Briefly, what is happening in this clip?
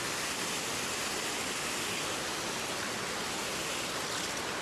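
A steady rushing hiss of outdoor noise with no clear events in it.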